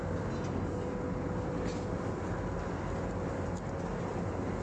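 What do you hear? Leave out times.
Lead-edge-feeder two-colour flexo printer-slotter machine for corrugated board running steadily: a continuous mechanical clatter and drone with a steady whine over it.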